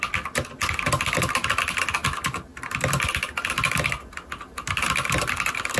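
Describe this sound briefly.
Fast typing on a custom GK61x aluminium 60% mechanical keyboard with lubed NovelKey Cream linear switches, lubed and clipped stabilizers and white blank keycaps.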